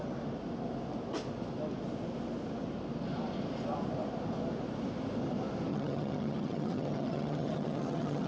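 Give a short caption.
Locomotive-hauled passenger train pulling into the station.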